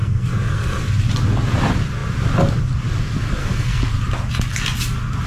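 Clothes and towels rustling as they are handled, with a few soft knocks, over a steady low hum.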